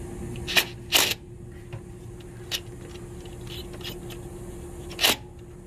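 A few sharp metallic clicks and knocks of a hand tool being worked against an engine's timing-cover bolt, four in all and irregularly spaced, the second the loudest, over a faint steady hum. The bolt is not coming loose.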